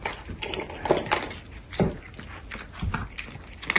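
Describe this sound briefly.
Cats chewing dry kibble: faint, irregular crunching with occasional sharper clicks.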